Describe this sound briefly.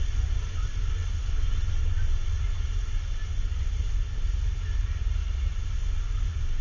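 Steady low rumble of wind buffeting the microphone on a moving open chairlift, with a faint steady hum above it.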